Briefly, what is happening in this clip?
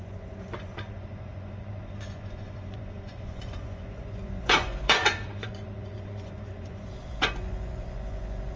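Excavator engine running steadily while its quick coupler is worked onto a ripper's freshly welded pipe mount, with several sharp metal clanks of steel on steel.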